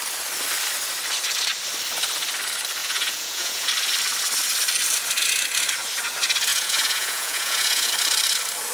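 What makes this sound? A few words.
steam cleaner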